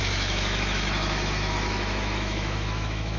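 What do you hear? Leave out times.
Powertrac 4455 tractor's diesel engine running steadily under load as it pulls a tillage implement through the soil, growing louder as the tractor comes close.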